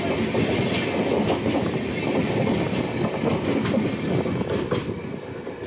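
Passenger coaches of an Indian Railways express train rolling past, with a steady rumble and the clatter of wheels on the rails. The sound fades near the end as the last coach goes by and the train moves away.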